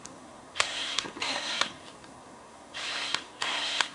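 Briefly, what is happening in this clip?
Screw-drive autofocus of a Nikon AF 85mm f/1.4D lens, driven by the camera body's focus motor, racking focus.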